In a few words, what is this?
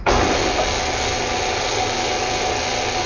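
chain hoist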